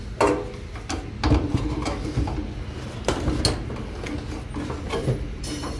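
A steel screwdriver clinking and scraping against an oven's sheet-metal casing as screws are worked loose, with several sharp clicks and knocks, most of them in the first half.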